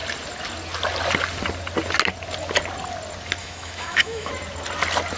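Splashing and sloshing in shallow muddy water as bare feet and hands move through it, with a handful of sharp splashes, the loudest about two seconds in.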